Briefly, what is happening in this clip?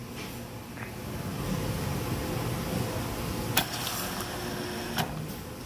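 Self-serve beverage dispenser pouring a milky drink into a plastic cup.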